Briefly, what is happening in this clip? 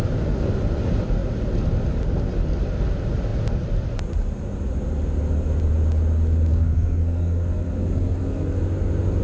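Cabin sound of a Seat Ateca 2.0 TDI's four-cylinder diesel engine under hard acceleration, over steady wind and tyre noise.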